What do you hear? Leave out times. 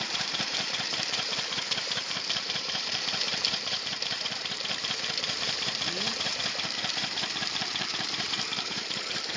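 Stationary farm diesel engine with twin flywheels running steadily, chugging at a fast, even beat as it drives a bore pump lifting water from about 40 feet.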